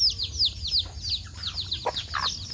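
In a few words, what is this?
chick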